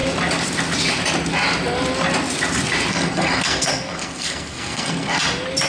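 Multi-track sachet packing machine running, with a steady hum and short rising squeaks every couple of seconds. Sharp mechanical clacks come twice in quick succession a little past halfway, and once more near the end.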